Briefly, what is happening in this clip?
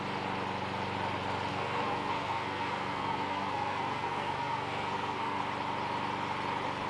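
Toro Super Recycler's Briggs & Stratton walk-behind mower engine running steadily with its blade spinning, driving itself along pavement without cutting grass.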